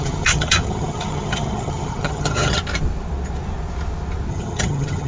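Sharp clicks and light knocks of metal and plastic laptop-mount parts being handled and fitted together: two quick clicks about half a second in, a rattling cluster around the middle, and one more near the end, over a steady low rumble.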